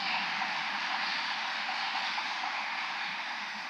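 An audience applauding steadily, fading a little near the end.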